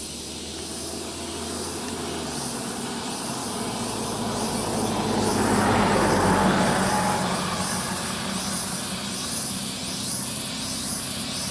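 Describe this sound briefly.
Scania R580's 16-litre V8 diesel running under load as the truck approaches with a heavy excavator bucket on its trailer, its steady engine note growing louder.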